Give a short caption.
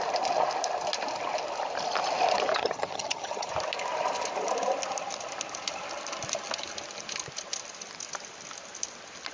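Underwater sound of a rough, surging sea.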